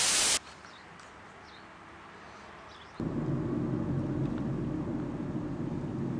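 A burst of TV static, under a second long, then the low rumble of a car driving, heard from inside the cabin; the rumble grows louder about three seconds in and stops just before the end.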